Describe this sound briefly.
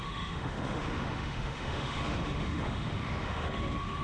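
Motorcycle engine running on the move, its pitch rising and falling as the throttle changes.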